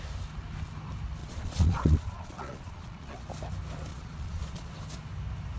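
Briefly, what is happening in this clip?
Great Dane puppy playing with a newspaper on a lawn.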